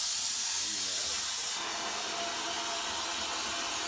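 DIY wet-blasting (vapor-blasting) cabinet firing a compressed-air spray of water and glass-bead media at an engine crankcase, a loud steady hiss that cuts in suddenly at the outset.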